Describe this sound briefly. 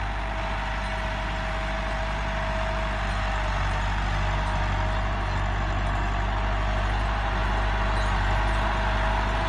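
Massey Ferguson 385 tractor's diesel engine running steadily under load while pulling a tined cultivator through ploughed soil, with a steady whine over a low rumble. It grows gradually louder as the tractor draws closer.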